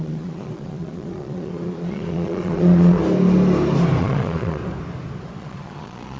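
A motor vehicle's engine passing by, its hum swelling to its loudest about three seconds in and then fading away.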